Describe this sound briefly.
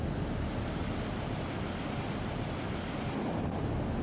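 Sea waves breaking and washing up onto a sandy beach in a steady rush.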